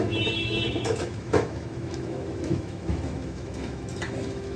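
Kitchen clatter of pots and utensils, with several sharp knocks (the loudest about one and a half seconds in) and a short high-pitched whine near the start, over a steady low hum.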